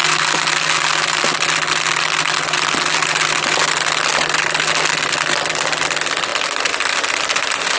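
Lines of iPhones toppling like dominoes: a fast, continuous clatter of phones knocking over one onto the next.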